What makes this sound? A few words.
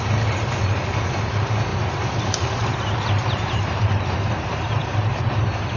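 rumble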